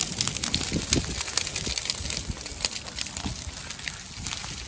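Dry grass burning close by, crackling with many sharp, irregular pops over a low rumble.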